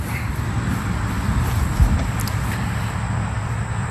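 A sharp click as the Polaris Ranger's dump-bed latch is released, then the plastic cargo bed being tilted up, with a smaller knock about two seconds in. A steady low rumble runs underneath.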